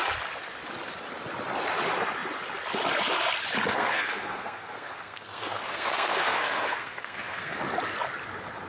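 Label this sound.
ocean waves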